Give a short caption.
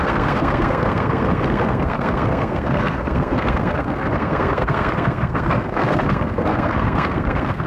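Wind buffeting the microphone over the road noise of a moving car.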